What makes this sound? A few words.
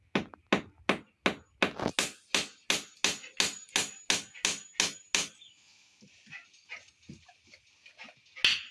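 hammer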